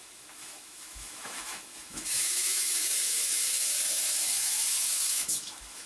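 Kitchen tap turned on full, running into a container for about three seconds, then shut off. There are a few soft knocks before it and a sharper knock near the end.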